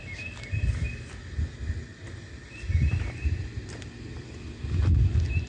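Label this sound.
bird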